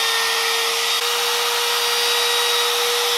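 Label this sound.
router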